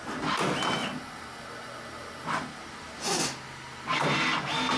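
Bambu Lab H2C 3D printer's motors making short, quick moves during the hot-end rack setup routine: faint whirs and brief motor whines in separate bursts with pauses between. The longest burst, with a steady whine, comes near the end.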